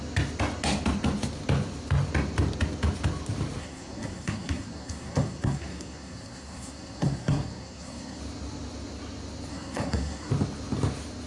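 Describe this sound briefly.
Hands pressing and patting semolina-and-flour bread dough flat on a floured worktop: soft, irregular taps and thumps in clusters with short pauses between, as the risen dough is degassed and spread out.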